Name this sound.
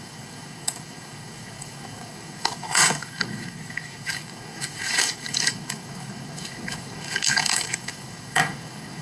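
plastic capsule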